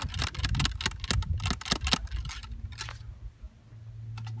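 A ramrod working a patched .535 round ball down the barrel of a .54 caliber muzzleloading flintlock rifle: a quick run of clicks, knocks and scrapes for about three seconds as the ball is seated, then it goes quiet apart from a low steady hum.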